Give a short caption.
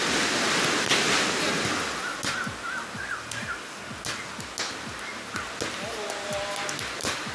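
A beach volleyball rally.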